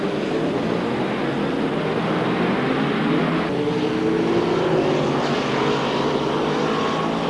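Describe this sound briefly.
A pack of superbike racing motorcycles accelerating and passing, many engines revving up and down together through gear changes.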